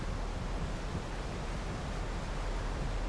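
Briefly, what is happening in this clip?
Harbour ferry underway: a steady rush of wind and churning wake water on its open stern deck, with a deep rumble underneath.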